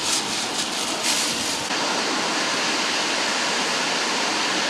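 Steady rain falling, an even hiss of water. About two seconds in it switches abruptly to closer, slightly louder rain splashing on wet ground.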